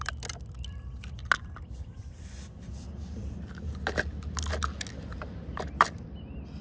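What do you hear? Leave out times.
Plastic clicks, knocks and rattling from a toy garbage truck's lifting arm and a small plastic toy bin being handled.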